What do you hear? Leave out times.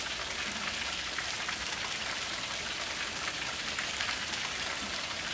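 Steady rain falling, an even hiss that neither builds nor fades.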